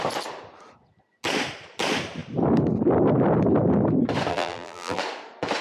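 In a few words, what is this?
pistol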